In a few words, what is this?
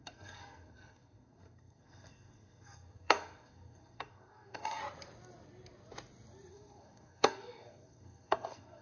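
child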